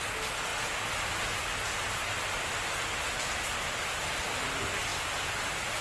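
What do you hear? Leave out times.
Steady, even hiss like falling rain, with faint scattered ticks.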